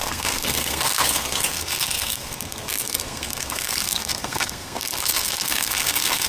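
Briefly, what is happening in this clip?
Thin plastic polythene sheet crinkling and rustling in the hands as it is wrapped and rolled around strips of dried mango leather, with many sharp crackles.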